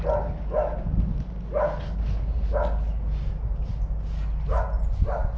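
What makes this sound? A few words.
dog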